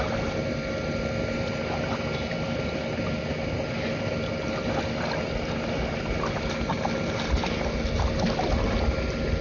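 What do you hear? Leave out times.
Shallow muddy water splashing and sloshing as someone wades and gropes through it by hand for fish, with scattered small splashes.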